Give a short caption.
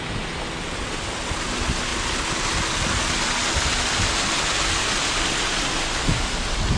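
Small waterfall splashing down a mossy rock face.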